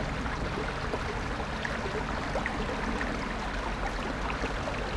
Kupiškis, Lithuania, at the river
Just standing at the river